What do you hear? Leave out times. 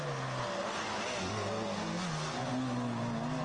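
Rally car engines revving hard, their pitch climbing and dropping again and again through gear changes and lifts, getting louder as the cars come close and pass; more than one engine is heard at times.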